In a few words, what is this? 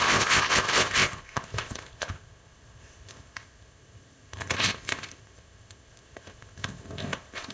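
snack bag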